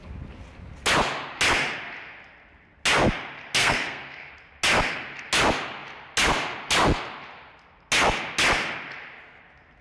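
Glock 17 9mm pistol fired in five quick pairs of shots (double taps), the two shots of each pair about half a second apart, each shot ringing on in the reverberant indoor range.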